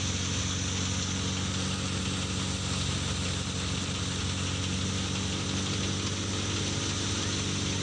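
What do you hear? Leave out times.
Tractor-driven thresher machine running steadily: the tractor engine's even drone together with the thresher's drum and blower going as straw is fed through and blown out.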